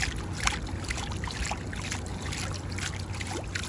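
Seawater splashed by hand, over and over, onto the head and gills of a weakened black sea bream to revive it: a quick, irregular run of small splashes and drips.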